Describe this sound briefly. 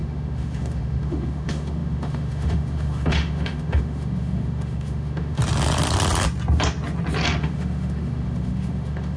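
A deck of tarot cards being shuffled by hand.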